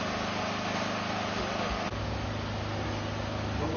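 A motor engine idling, a steady low hum; the hum changes abruptly about two seconds in and carries on as a similar steady drone.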